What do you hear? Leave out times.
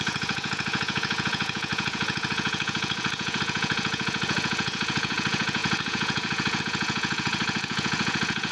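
Small engine of a portable water pump running steadily with a rapid firing beat as it pumps water out of the pond.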